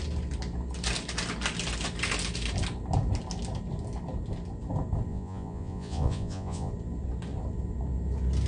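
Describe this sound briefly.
A block of extra sharp white cheddar being grated on a metal box grater.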